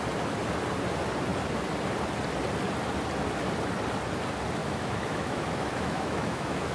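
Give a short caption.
Water spilling over a low concrete weir into a churning pool: a steady rushing noise that stays even throughout.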